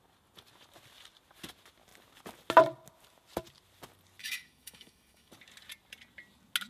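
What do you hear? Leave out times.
Handling of wood and a hand tool: scattered knocks and clicks.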